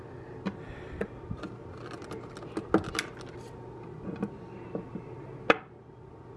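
Scattered light clicks and taps of wax cubes being handled and set into the dish of an electric wax warmer, with a sharper click a little before the end. A faint steady hum runs underneath.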